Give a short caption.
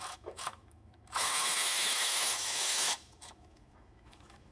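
A ratchet wrench spun in two runs of rapid clicking.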